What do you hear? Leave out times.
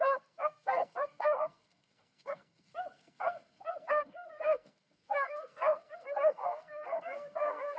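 Several beagles baying as they run a rabbit's track.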